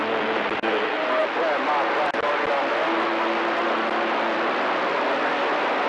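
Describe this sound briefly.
CB radio receiver hissing with static while an incoming signal holds it open, faint unreadable voices and a couple of steady whistle tones under the noise.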